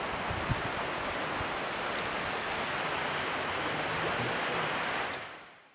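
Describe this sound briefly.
Steady rushing of a river over rocks, a constant even hiss, with faint voices under it.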